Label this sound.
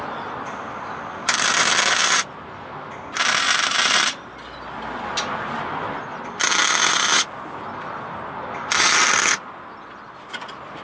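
welder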